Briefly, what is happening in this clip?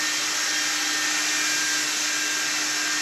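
Handheld corded electric ULV cold fogger running steadily, its blower motor whining as it sprays disinfectant mist.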